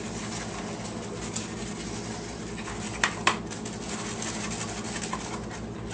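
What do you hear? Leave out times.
Paper bag of self-rising flour crinkling and rustling as the flour is poured out into a plastic container.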